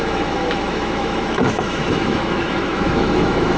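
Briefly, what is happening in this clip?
Wind rumbling on the microphone, broken by several sharp clunks and knocks.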